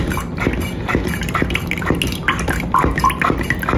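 Wacaco hand-pumped portable espresso maker being pumped, its piston making a faint click about twice a second while espresso is pressed through into the glass.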